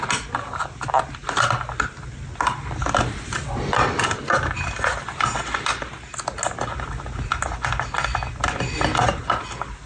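Irregular small clicks and taps of hands working wiring: a switch and wire connectors being handled and pushed into the plastic switch box of an electric vacuum pump.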